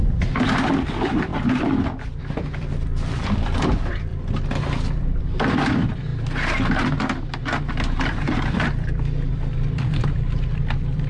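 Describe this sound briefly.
A boat's outboard motor idling with a steady low hum, under a series of knocks and scrapes as a live spider crab is handled on the deck, dropped into a plastic bucket, and the rope crab pots are worked.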